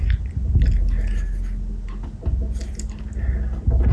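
A bristle brush dabbing and scraping thick oil paint on canvas, a run of short scratchy crackles, with a low rumble underneath.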